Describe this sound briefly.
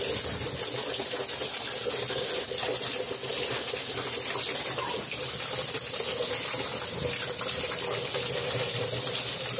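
Garden hose spray nozzle jetting water onto pigs and a wet concrete pen floor, a steady hiss and splatter.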